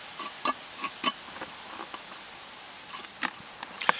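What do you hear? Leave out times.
A P38 can opener cutting around the rim of a steel tuna can.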